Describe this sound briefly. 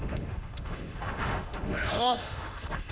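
Wind buffeting an action camera's microphone, with scattered clicks and crunches from a bike rolling slowly over loose scree.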